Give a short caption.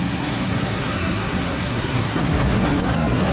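Steady roar of falling, rushing river water at a waterfall.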